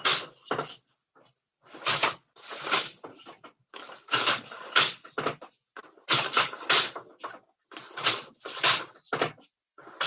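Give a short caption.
Schacht Baby Wolf four-shaft wooden floor loom being woven on.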